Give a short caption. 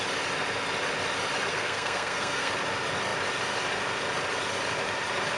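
Large milling machine running under power: a steady mechanical hum with several steady tones.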